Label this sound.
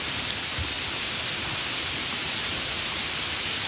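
falling water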